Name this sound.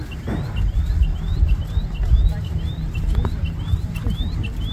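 bird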